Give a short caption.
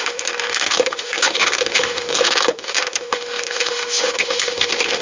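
Clear plastic clamshell packaging being pulled apart by hand and its sealed paper backing card peeled off, giving irregular crackling, crinkling and tearing.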